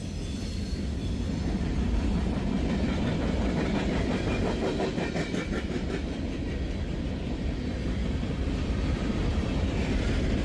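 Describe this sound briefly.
Freight cars of a CSX mixed freight train rolling past close by: a steady rumble of steel wheels on rail with rhythmic clicking, and high wheel squeal coming and going.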